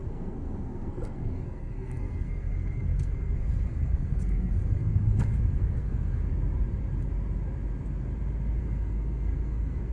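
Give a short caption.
Car driving along an expressway.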